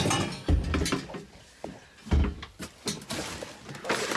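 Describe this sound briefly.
Rummaging.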